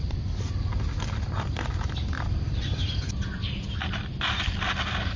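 Plastic crisp packaging crinkling and rustling in short bursts as chips are slid out of a clear plastic tray, loudest a little past the middle, over a steady high-pitched whine.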